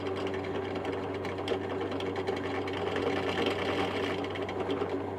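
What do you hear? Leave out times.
Benchtop drill press running steadily while a brad point bit drills a hole through a wooden block; the cutting noise rises in several stretches as the bit is fed into the wood.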